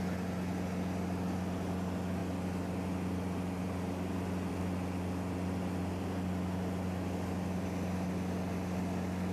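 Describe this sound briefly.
Cessna 150's Continental O-200 flat-four engine and propeller droning steadily in flight, heard from inside the cabin, with a hiss of rushing air over it.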